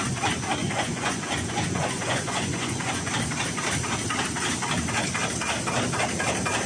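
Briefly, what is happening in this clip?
CNC knife pleating machine folding filter media, its pleating knife clattering in a fast, even rhythm over a steady hiss and a thin high whine.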